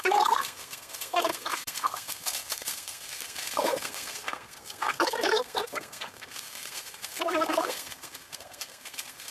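A bird clucking in short bursts, about five times, over the crackle and rustle of vines and brush being pulled from a brick wall.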